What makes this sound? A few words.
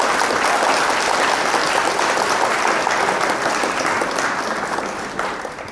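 audience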